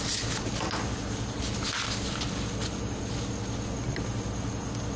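Tissue paper rustling and rubbing as ink is wiped off a carved stone seal: a few short scrapes, the strongest about two seconds in, then a light click a little after four seconds, over a steady low hum.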